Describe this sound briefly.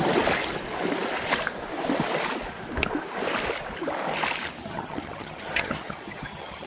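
Shallow, rocky creek running.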